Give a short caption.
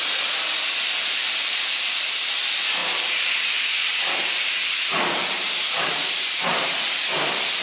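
Two-cylinder steam locomotive of class 52, number 52 100, starting its train: a steady steam hiss.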